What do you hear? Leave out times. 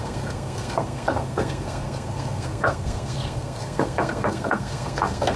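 Two-part epoxy being stirred by hand in a small cup.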